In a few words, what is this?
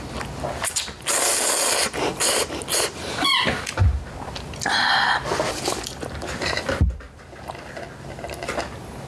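noodle slurping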